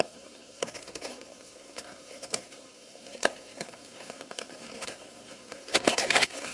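Hobby knife slitting the seals of a small cardboard kit box: scattered light clicks and taps. About five and a half seconds in comes a short burst of cardboard rustling and scraping as the box is turned over and opened.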